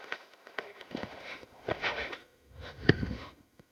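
Scattered thuds of soccer balls being touched and kicked by several players dribbling, with one sharper, louder kick about three seconds in.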